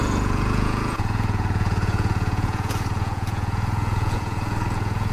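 Single-cylinder Bajaj Pulsar 160 motorcycle engine running steadily while being ridden, heard from the rider's seat; the engine note shifts slightly about a second in.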